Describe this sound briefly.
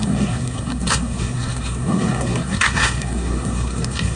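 Cats growling low and wavering, in repeated short bouts, while eating raw fish, with faint wet chewing clicks.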